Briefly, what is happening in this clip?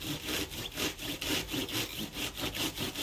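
A serrated knife sawing back and forth through a tight bundle of dried broom corn stalks, trimming off the excess end of a broom's handle.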